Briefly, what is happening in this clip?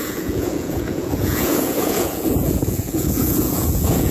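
Wind buffeting the phone's microphone: a steady rushing noise that swells and eases in gusts.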